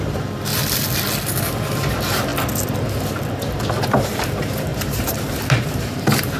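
Clear plastic film crinkling and rustling as it is stretched and pressed over a plastic bubble tea cup. Three sharp knocks follow in the second half, the last two the loudest and about half a second apart.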